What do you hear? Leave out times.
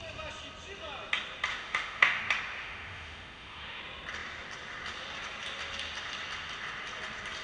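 Badminton rally.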